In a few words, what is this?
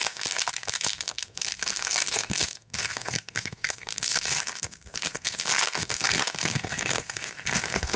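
plastic wrapper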